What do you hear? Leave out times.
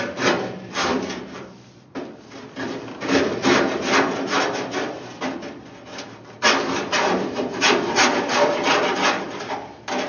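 Rapid back-and-forth strokes of a hand tool scraping and rubbing old sealer off the sheet-metal inner panel of a pickup door. The strokes come in runs with brief pauses between them.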